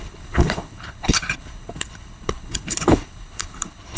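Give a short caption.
Irregular light clicks, taps and scrapes of a screwdriver and metal parts on the metal housing of a dismantled vacuum cleaner motor, handled by hand.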